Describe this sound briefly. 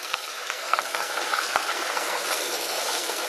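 Water just added to hot oil with fried onions and tomatoes, sizzling and bubbling steadily in a steel pot while a spoon stirs it.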